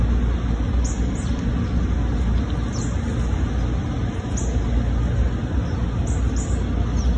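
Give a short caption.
Wind buffeting the microphone in uneven gusts, with scattered short, high chirps over it.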